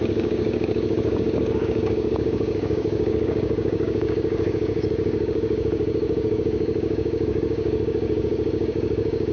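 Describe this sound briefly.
Adventure motorcycle's engine running steadily at low speed, holding an even note.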